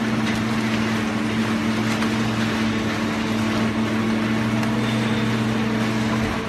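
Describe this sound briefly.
Automatic open-end horizontal baler and its feed conveyor running: a loud, steady machine din with a hum.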